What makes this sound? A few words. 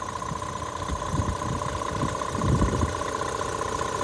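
truck engine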